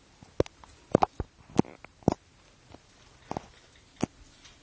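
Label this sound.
claws on floor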